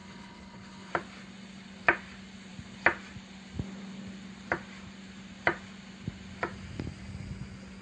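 A chef's knife chopping tomato on a plastic cutting board: about six sharp knocks roughly a second apart, with a few softer taps between, over a low steady hum.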